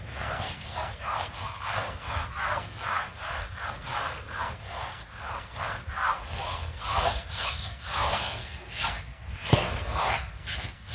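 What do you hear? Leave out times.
Paintbrush scrubbing pool tiles wet with diluted muriatic acid, in quick rhythmic back-and-forth strokes: the acid wash that clears the white grout haze off the tiles.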